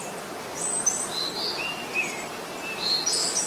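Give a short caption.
Forest ambience.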